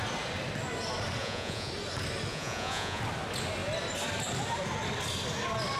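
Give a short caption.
Basketball game in a gym: a ball bouncing on the hardwood court, sneakers squeaking briefly a few times, and players and spectators calling out, all echoing in the large hall.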